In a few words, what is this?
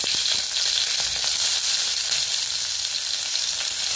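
frying oil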